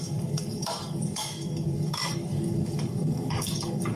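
Egg-and-okra mixture frying in hot oil in a Tefal non-stick frying pan, with a metal spoon clinking sharply against the bowl and pan several times as the mixture is spooned in.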